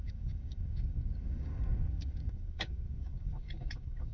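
Light metallic clicks and ticks of an 18-inch Bahco adjustable wrench being handled and fitted onto a nut, with one sharper click about two and a half seconds in, over a steady low rumble.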